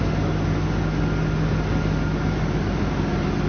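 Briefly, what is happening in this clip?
Tour bus driving along with its engine running, a steady low hum with no change in level.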